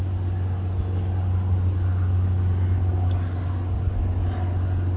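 Steady low hum of a crowd of honeybees on orientation flights in front of their hives.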